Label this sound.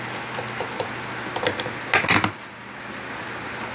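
test probes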